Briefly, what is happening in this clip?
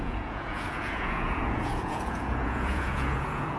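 Road traffic.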